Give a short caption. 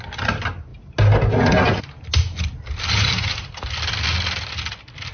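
Plastic LEGO Technic gearbox parts clicking and rattling as the truck's four-speed transmission is shifted by hand through its gears, with four longer bursts of whirring from the turning geartrain.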